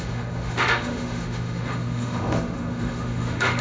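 A patient pushing up and climbing off a padded treatment table, with a few short rustles and knocks from the vinyl padding and the paper sheet. A steady low hum runs under them and stops near the end.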